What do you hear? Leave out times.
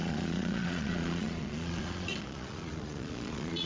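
Road traffic.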